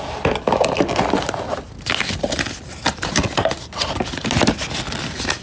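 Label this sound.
paper rustling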